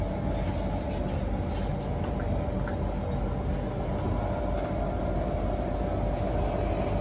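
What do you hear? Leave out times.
Inside a Kawasaki Heavy Industries C151 metro car running on the line: steady rumble and wheel noise with the whine of the traction equipment, its tones changing as the train slows into a station.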